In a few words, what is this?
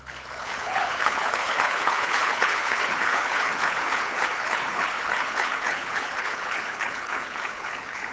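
audience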